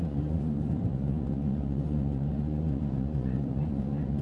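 Steady, loud jet-engine and airflow noise inside the cabin of an Airbus A320 climbing out after takeoff.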